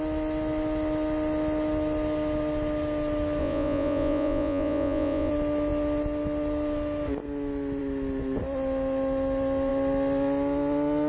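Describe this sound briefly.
Suzuki GSX sportbike engine running hard at high revs under full throttle, with steady rushing wind noise.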